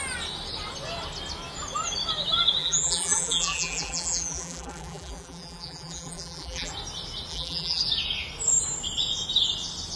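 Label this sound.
songbird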